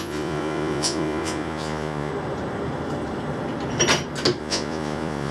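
Steady rumble and hum heard from the cab of a Berlin U-Bahn GI/1E train in a tunnel. A steady tone fades out after about a second and a half, and a few sharp clicks and knocks come at the start, about half a second in, and twice around three and a half seconds in.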